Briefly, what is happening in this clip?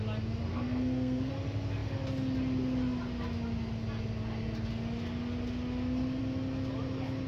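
Alexander Dennis Enviro400 MMC double-decker bus engine and drivetrain heard from on board: a steady hum that climbs as the bus pulls away, holds.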